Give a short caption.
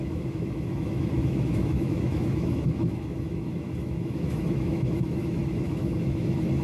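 Passenger train running on the rails: a steady wheel-and-track rumble with a constant hum, broken by occasional short clicks.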